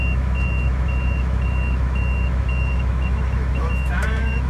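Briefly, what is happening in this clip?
Tractor engine running steadily, heard from inside the cab while it pulls a round baler.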